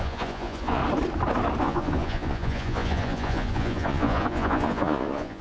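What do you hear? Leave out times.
Mountain bike riding downhill on a rough enduro trail: tyres and frame rumbling and rattling over stones.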